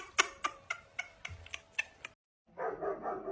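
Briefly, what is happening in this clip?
A pet's calls.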